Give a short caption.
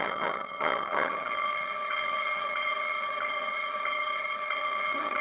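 Onboard sound system of an MTH One Gauge Union Pacific Big Boy model steam locomotive.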